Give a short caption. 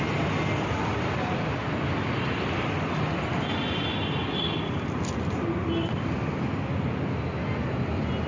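Steady city road traffic noise.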